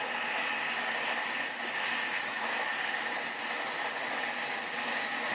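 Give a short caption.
VR Class Sr2 (Re 460-type) electric locomotive and the coach coupled to it running at speed, heard close up at the coupling: a steady rushing of wheels, rails and air with a few steady tones over it.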